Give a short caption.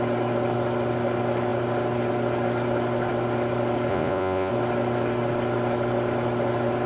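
Electrolux Premium Care 13 kg (LWI13) washing machine in its final spin, running with a steady hum at a constant pitch.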